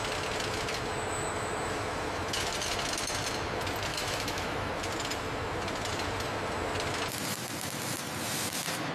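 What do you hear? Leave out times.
Steady noisy industrial hum with a faint held tone.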